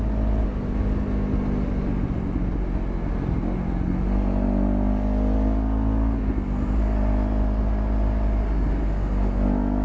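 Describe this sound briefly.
Sport motorcycle engine pulling along a highway, its note rising with the throttle and dropping back at each gear change or roll-off, several times, over a steady low wind rumble.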